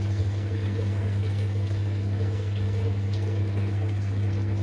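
Sauce bubbling at a simmer in a wok, a soft fizzing crackle, over a steady low electrical hum.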